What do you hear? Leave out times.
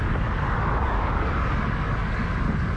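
Wind noise on a GoPro Hero 9's microphone while cycling: a steady low rush.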